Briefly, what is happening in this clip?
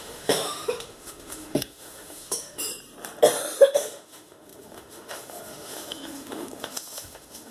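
Irregular light clinks and knocks, like dishes and cutlery being handled, with faint voices at times.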